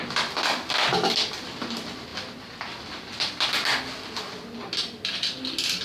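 Bubble-wrap packaging crinkling and rustling in several irregular bursts as it is handled, with a utility knife starting to slit the plastic near the end.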